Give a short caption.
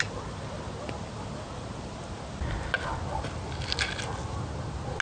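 Metal spoon clinking and scraping against an aluminium pan while eating from it: a few sharp clinks.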